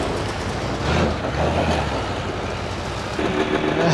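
Snowmobile engine running. A steady engine note comes in about three and a half seconds in, over a noisy background with a brief low rumble about a second in.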